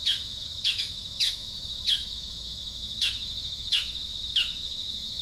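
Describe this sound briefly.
Outdoor ambience of birds and insects: a steady high-pitched insect drone.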